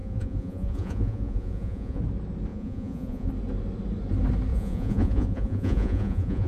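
Sany 385 hydraulic excavator's diesel engine running steadily under load as the boom and bucket work, heard from inside the cab. A few sharp clicks and knocks come a little past the middle.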